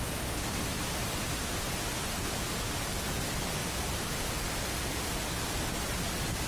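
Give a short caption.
Steady, even background hiss of room tone.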